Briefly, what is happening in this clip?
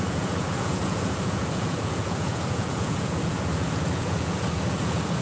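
Steady rushing and churning of a passenger ferry's wake seen from the stern, mixed with wind rushing over the microphone.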